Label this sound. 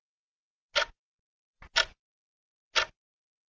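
wall clock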